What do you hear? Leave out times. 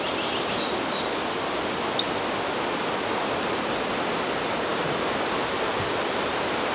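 Steady rushing outdoor background noise at a pond, with three short runs of rapid, high-pitched bird notes, each a quick series of about half a dozen notes.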